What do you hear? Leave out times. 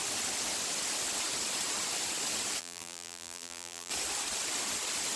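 Waterfall falling from a high limestone cliff and splashing down over boulders in small cascades: a steady, even rush of water.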